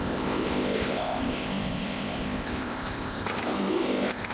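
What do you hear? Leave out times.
BMW X5's engine revving under hard acceleration, its pitch rising and dropping several times as it shifts, over a rush of tyre and dirt noise.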